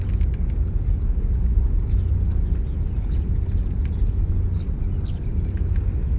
Kaohsiung City, Taiwan - Yacht
In the dock, Yacht, Birds singing